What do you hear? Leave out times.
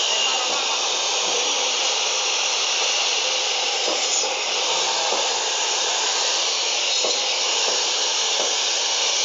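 Maktec cut-off saw motor, fitted with a toothed blade, running steadily at full speed as it cuts through beef bones and meat.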